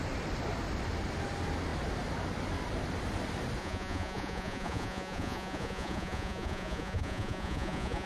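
Wind buffeting the camera microphone: a steady rushing noise with a flickering low rumble.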